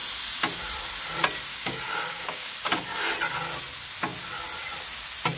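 Chicken thighs and green beans sizzling steadily on a Blackstone flat-top griddle, while a metal spatula scrapes and clicks against the steel cooktop about once a second.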